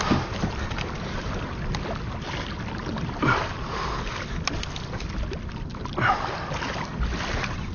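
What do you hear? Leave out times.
Sea water sloshing and splashing against the hull of a fishing kayak moving through ocean chop, with wind rumbling on the microphone.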